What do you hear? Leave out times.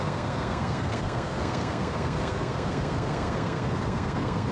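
Nantahala River running high and fast over rocks and through rapids: a steady, even rush of water.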